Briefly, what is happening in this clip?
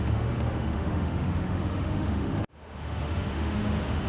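Steady low hum of a car engine idling.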